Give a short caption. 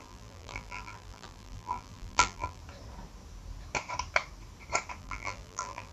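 A thin stick scraping and breaking up a baked powder highlighter in its compact.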